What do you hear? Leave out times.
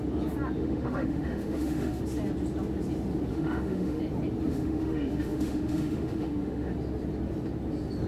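Inside the carriage of a Class 150 Sprinter diesel multiple unit running along the line: a steady drone from its underfloor diesel engine and the rumble of wheels on rail, with scattered faint clicks from the track.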